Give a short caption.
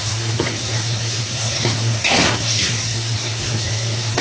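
Squid and vegetables sizzling in a hot wok while a metal ladle stirs them.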